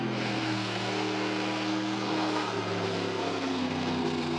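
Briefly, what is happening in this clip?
A Ford mud bog truck's 557 cubic-inch V8 at high revs through a mud pit.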